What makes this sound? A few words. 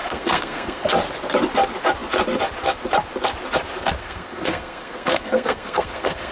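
drawknife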